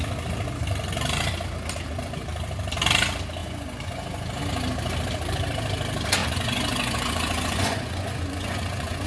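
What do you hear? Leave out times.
Farmall F-20 tractor's four-cylinder engine running steadily at low speed as the tractor is driven slowly up onto a flatbed trailer.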